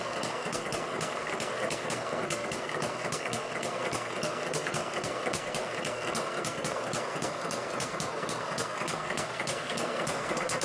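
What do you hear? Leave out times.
Small Chinese model hit-and-miss engine running steadily while belt-driving a dynamo, with an even, rapid ticking beat over a constant running hum.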